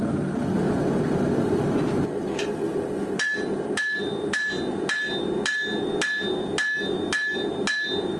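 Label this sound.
hammer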